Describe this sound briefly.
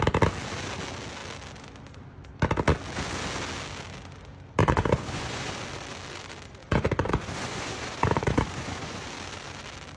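A 500-gram consumer fireworks cake firing.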